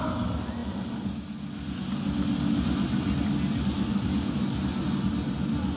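Steady low rumble of crowd and hall noise in a packed gymnasium arena, with no clear single event standing out.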